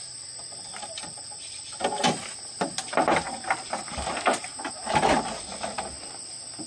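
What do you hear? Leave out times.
A quiet stretch.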